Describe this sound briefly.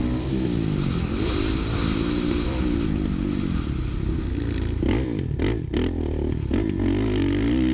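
Four-stroke Kawasaki KX450F motocross bike engine heard from the rider's helmet camera, its pitch climbing and dropping again and again as the throttle is opened and rolled off around the track. Wind rushes over the microphone, and the sound cuts out briefly a few times.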